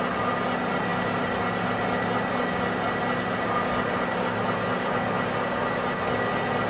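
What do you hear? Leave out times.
Metal lathe running steadily at about 250 RPM while a freshly sharpened drill bit in the tailstock chuck bores into aluminum, a constant machine hum with a few steady tones over the cutting noise. The drill is cutting nice and even, both flutes throwing chips.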